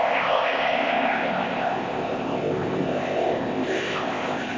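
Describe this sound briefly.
BMW M3-engined Opel Manta drifting: the engine revs rise and fall repeatedly under the tyres' steady screech as the rear wheels spin and smoke.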